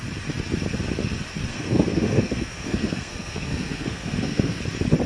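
Wind buffeting the microphone: an uneven low rumble that swells about one and a half seconds in and again near the end.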